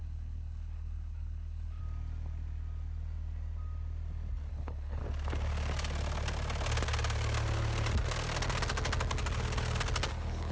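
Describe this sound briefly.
Very deep, loud bass notes from four 18-inch Ascendant Audio SMD v2 subwoofers, blowing out of the box's port.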